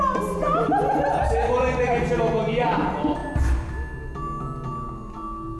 stanno provando sul palcoscenico La locandiera di Carlo Goldoni. voci di attori e tecnici. edirol R-09HR